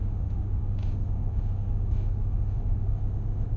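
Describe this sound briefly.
Steady low road and engine rumble heard inside the cab of a Chevy Silverado pickup driving along.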